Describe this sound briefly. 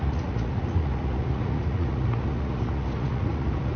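A steady low mechanical rumble, unchanging throughout, with a few scattered light clicks.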